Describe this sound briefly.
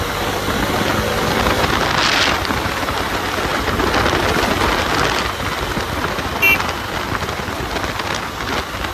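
Wind rushing over the microphone of a moving Bajaj Dominar 250 motorcycle: a steady, loud noisy rush that all but covers the engine.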